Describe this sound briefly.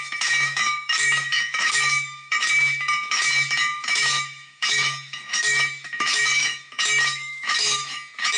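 Manual post driver pounding a steel T-post into the ground.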